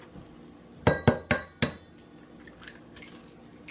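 Eggs knocked against the rim of a stainless steel mixing bowl to crack them: four quick, sharp knocks a little over a second in, then a few fainter clinks.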